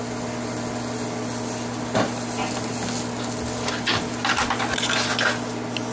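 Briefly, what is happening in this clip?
Beaten egg sizzling as it fries in a nonstick pan.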